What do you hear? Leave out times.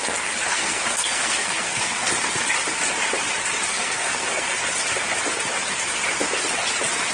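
Heavy rain falling steadily on a garden pond and wet leaves: an even hiss dotted with small ticks of individual drops.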